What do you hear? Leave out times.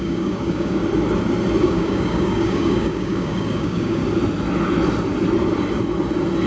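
Boeing 747-400 freighter's four turbofan engines running at taxi power: a steady jet rumble with several held high-pitched whines.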